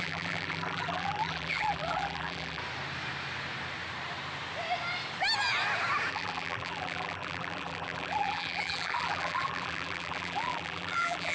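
Young children calling out and squealing in high voices every few seconds as they run about in play, over a steady background hiss.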